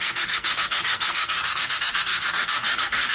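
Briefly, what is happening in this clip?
400-grit sandpaper rubbed by hand in quick back-and-forth strokes along a rusty knife blade, scouring off crusty rust.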